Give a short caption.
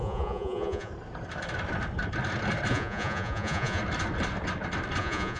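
Mack CH613 semi-tractor towing an empty flatbed trailer down the road.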